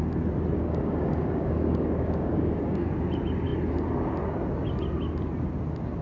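Steady low outdoor rumble, with a faint cluster of three quick high chirps about three seconds in and again twice more.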